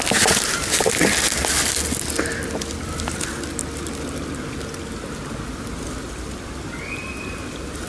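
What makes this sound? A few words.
grass rustling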